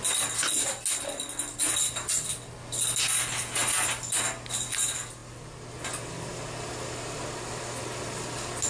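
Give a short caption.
A small toy skittering and clattering across a bathtub as a cat bats it around.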